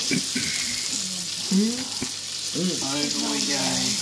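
Coated fish fillets frying in butter and oil in a frying pan, a steady sizzle.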